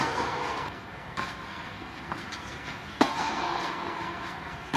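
Tennis balls struck by rackets in a rally, sharp echoing hits under an air-dome roof: a loud hit just after the start, the loudest a little past three seconds in and another near the end, with fainter knocks between.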